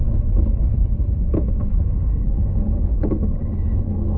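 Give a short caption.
Cockpit sound of an open-top Caterham 620R at speed: wind rush mixed with its supercharged 2.0-litre four-cylinder engine running.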